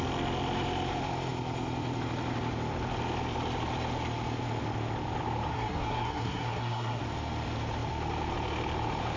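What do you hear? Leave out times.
Quad bike's engine running steadily while being ridden at speed, pitch bending only slightly.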